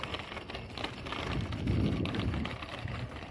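A child's bicycle with training wheels clattering over brick paving: a rapid, irregular rattle of small clicks.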